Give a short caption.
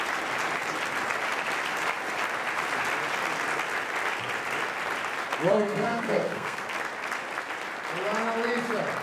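Audience applauding steadily as the piece ends, with a few voices calling out over the clapping.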